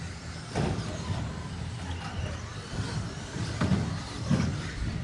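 Radio-controlled off-road buggies racing around the track: a steady whirr of their motors and tyres, broken by several sharp knocks.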